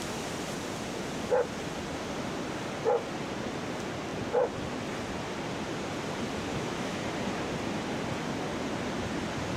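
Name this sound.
dog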